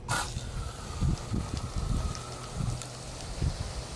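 A garden hose spray nozzle sprays water onto a mulched flower bed with a steady hiss. Wind rumbles on the microphone throughout, and there is a loud, brief burst of noise just after the start.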